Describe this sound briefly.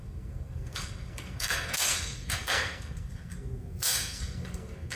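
Spencer repeating carbine's lever action and hammer being worked over and over, a series of about a dozen sharp clacks, some in quick pairs, with no shots fired.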